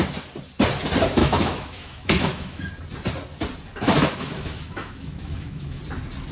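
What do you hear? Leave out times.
Cardboard boxes being pulled off metal roll cages and tossed down, landing in a string of thuds and knocks on a trailer floor, with the cages rattling.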